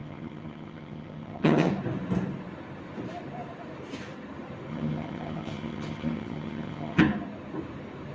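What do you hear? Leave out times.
Kitchen utensils being handled on a counter: about a dozen separate knocks and clinks of pots, lids and jars being picked up and set down, irregularly spaced, over a steady low background hum.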